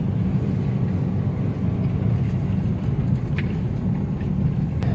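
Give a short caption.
Steady low rumble of a Honda car's engine and tyres heard inside the cabin while driving.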